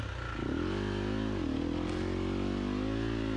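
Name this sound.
motorcycle engine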